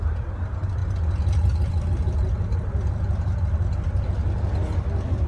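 Pickup truck's loud exhaust idling steadily with a deep rumble.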